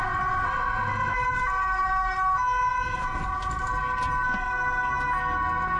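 Dutch police two-tone siren, alternating between a higher and a lower pitch, over the low rumble of a moving vehicle.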